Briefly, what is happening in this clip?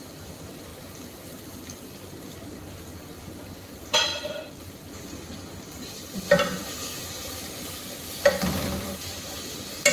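Food sizzling steadily in a steel pot on a gas burner, with scattered sharp clinks and knocks of jars and utensils being handled beside it.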